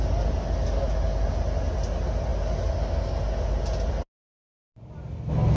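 Bus engine running at low speed, heard from inside the cabin as a steady low drone. About four seconds in it cuts out to silence, then a louder engine drone fades back in.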